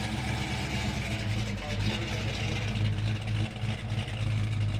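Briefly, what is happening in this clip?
Classic cars' engines idling and pulling slowly away, a steady low engine rumble with light revving.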